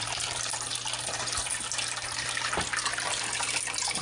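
Water from an aquarium filter trickling and dripping into the tank, with the flow turned down low, over a low steady hum. A brief thump near the end.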